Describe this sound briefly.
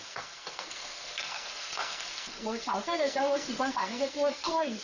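A metal ladle stirs and scrapes food around a wok over high heat against a steady sizzle of frying minced pork.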